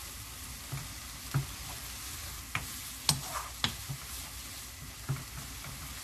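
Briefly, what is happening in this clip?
Young perilla leaf shoots sizzling in perilla oil in a nonstick frying pan while being stir-fried with a wooden spoon, with a steady sizzle and a few light knocks of the spoon against the pan.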